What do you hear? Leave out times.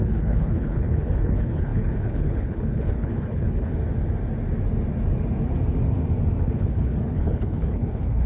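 Steady low rumble of a car and wind buffeting the microphone, with a few faint ticks.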